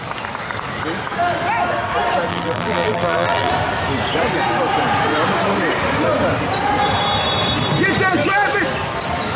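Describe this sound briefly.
Youth basketball game in a large gym: a basketball being dribbled on the hardwood floor under steady, indistinct shouting and chatter from players and spectators, with a couple of brief high squeaks.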